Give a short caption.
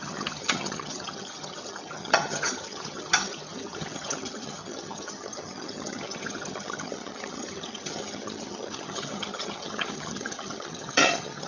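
Chicken stew sauce simmering in a frying pan, a steady bubbling hiss.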